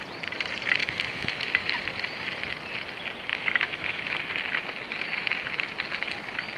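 A dense chatter of many small birds: short high chirps packed close together.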